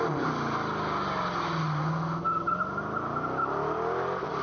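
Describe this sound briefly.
Supercharged V8 of a Ford F-150 Harley-Davidson pickup revving hard with tyres squealing in a smoky launch.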